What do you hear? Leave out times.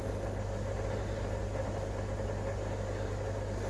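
Steady low electrical hum of running aquarium equipment, with a faint steady higher tone and light hiss over it.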